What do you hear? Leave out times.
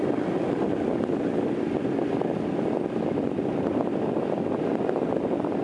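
Boat engine running steadily with a low hum, with wind noise on the microphone.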